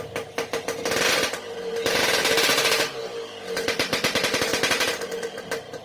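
Yamaha RX-King two-stroke single running through a freshly made, hollowed-out straight-through homemade exhaust: a rapid crackling idle blipped up three times, very noisy ('berisik banget'). The exhaust is so loud because it has been bored out and is still new and dry, with no oil residue inside yet.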